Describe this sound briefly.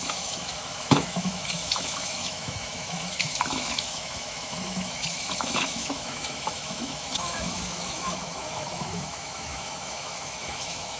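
Water running steadily from a tap into a sink, with a few light knocks and clatters.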